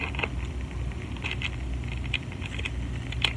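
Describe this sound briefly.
Instant-noodle seasoning packet crinkling and crackling between the fingers as it is handled and opened, in several short irregular spells of crackle.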